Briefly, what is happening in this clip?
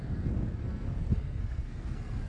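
Steady low rumble of wind buffeting the microphone mixed with vehicle and road traffic noise, with a few faint clicks.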